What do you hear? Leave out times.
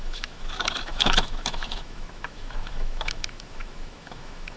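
Plastic car bumper cover being picked up and handled, giving light clicks and crackles.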